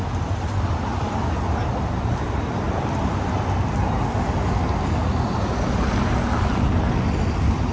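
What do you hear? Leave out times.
Road traffic noise on a city street.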